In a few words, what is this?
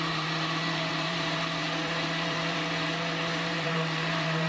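blender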